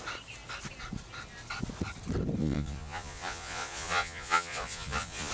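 German shepherd dog panting and giving short whines, with a few heavy low thumps about two and a half seconds in and again near the end.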